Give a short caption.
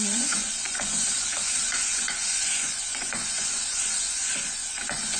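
Chopped garlic sizzling in oil in a saucepan, stirred with a wooden spoon that scrapes and taps against the pan.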